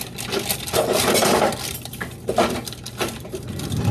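A plastic bag of dry cake mix being shaken and tapped out over a glass mixing bowl, giving several short knocks and clinks against the glass along with plastic rustling.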